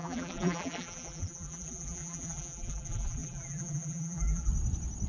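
Outdoor ambience: a steady high-pitched hum over a low rumble, with a few faint short chirps.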